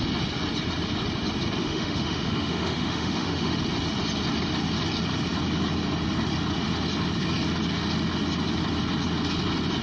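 Rural King RK55 tractor engine running steadily as it pulls a Case 3450 round baler.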